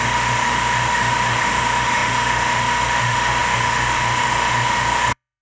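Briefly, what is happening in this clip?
Vacuum pump running steadily, pulling vacuum on a glass-jar chamber: an even drone with a thin steady whine and a low hum.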